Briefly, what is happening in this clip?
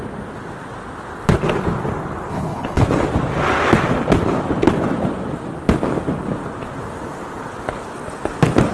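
Aerial firework shells bursting.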